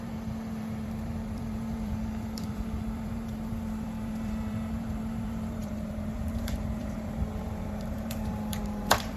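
Compact excavator running with a low rumble and a steady hum as its arm works up in the trees. There are a few faint clicks, then a single sharp crack about eight and a half seconds in, when the hum stops.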